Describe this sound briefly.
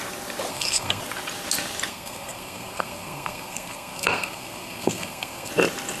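Wooden chopsticks and a metal spoon clicking and tapping against a wooden plate as sauce-coated food is set down, with soft wet squishes.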